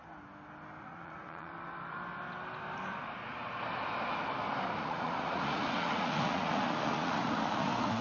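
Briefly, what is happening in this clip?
Nissan 370Z's 3.7-litre V6 exhaust as the car drives and accelerates hard.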